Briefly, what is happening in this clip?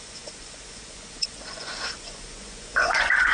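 Water heard through an action camera's waterproof housing in shallow sea water: muffled crackling and scattered clicks.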